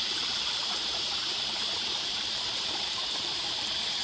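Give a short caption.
Creek water running steadily, an even rushing flow without breaks.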